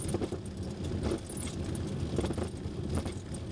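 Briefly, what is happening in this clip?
Beechcraft Bonanza's engine and propeller running at low power, heard inside the cabin during the ground roll on a grass strip, with a steady rumble and the airframe rattling and knocking over the rough turf.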